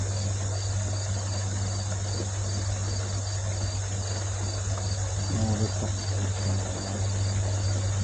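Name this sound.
insects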